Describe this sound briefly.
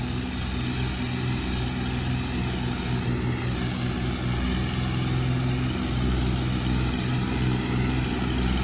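Massey Ferguson 1035 tractor's diesel engine running steadily under heavy load.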